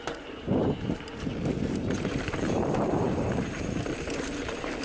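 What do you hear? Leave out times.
Giant Trance E+ Pro 2 electric mountain bike rolling along a dirt singletrack: knobby tyres on the tacky trail, with the bike clicking and rattling over bumps. A low rushing noise on the microphone swells loudly several times.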